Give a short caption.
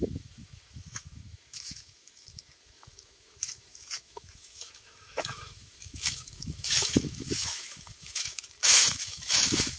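Dry fallen leaves and brush rustling and crunching underfoot in bursts, with scattered small snaps of twigs.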